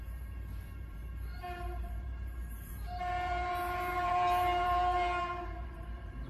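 Caltrain train horn sounding a short blast about one and a half seconds in, then a long, louder blast from about three seconds in to nearly six seconds, over the low rumble of the approaching train.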